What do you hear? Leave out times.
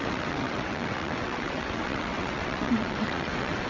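Floodwater rushing across a flooded road: a steady, even rushing of fast-flowing water.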